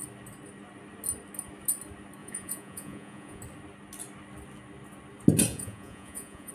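Scattered light clicks and clinks of hands hand-sewing the elastic ends of a fabric scrunchie with a needle and handling scissors, with one louder knock about five seconds in.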